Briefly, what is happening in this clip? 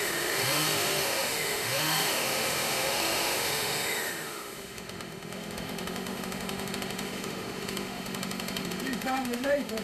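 Chainsaw cutting through a gum tree limb: two runs of revving under load with a lower idle between them.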